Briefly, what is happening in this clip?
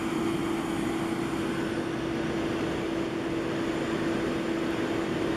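Fire tanker truck engines running with a steady droning hum, over the steady rush of water pouring from a rear dump chute into a portable drop tank.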